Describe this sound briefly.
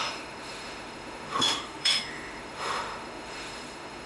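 Metal plates of plate-loaded dumbbells clinking and knocking as the dumbbells are handled and set down on a rubber floor mat, with heavy breathing between the lifts.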